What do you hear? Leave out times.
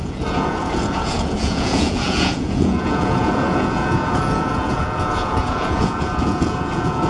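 Freight train cars rolling past with a steady rumble and wheels clacking over the rail joints, while a locomotive horn sounds two long blasts.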